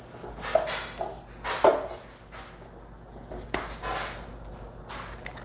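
Metal wire whisk stirring cornbread batter in a mixing bowl, with scattered clicks and knocks against the bowl. Later an egg is tapped on the bowl and cracked open.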